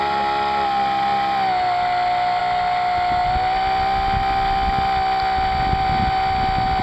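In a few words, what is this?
RC boat motor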